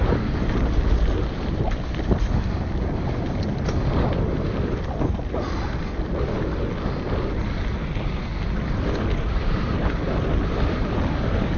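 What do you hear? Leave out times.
Wind buffeting an action-camera microphone on a moving mountain bike, over the rumble of tyres rolling on a dirt trail, with scattered knocks and clatters as the bike hits bumps.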